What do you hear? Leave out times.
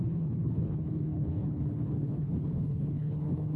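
2006 Suzuki GSX-R1000's inline-four engine running through a full carbon/titanium Yoshimura exhaust at fairly steady riding revs, its pitch drifting slowly up and down with the throttle.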